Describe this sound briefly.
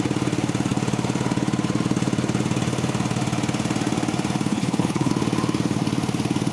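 Tractor-driven threshing machine running steadily under load with a constant low hum, as dry crop stalks are fed into its drum and chaff is blown out.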